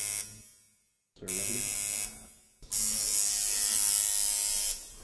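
Coil tattoo machine buzzing in three runs: two short bursts of under a second, then a longer run of about two seconds, each switched off and dying away.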